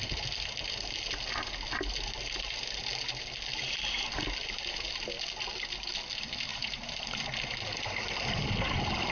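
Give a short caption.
Scuba diver breathing through a regulator underwater: four gurgling bursts of exhaled bubbles, each ending in a short hiss, with a few faint clicks in the quieter stretches between them.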